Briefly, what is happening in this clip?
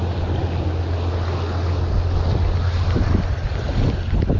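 Wind buffeting the microphone with a steady low rumble, over waves washing against the jetty's rocks.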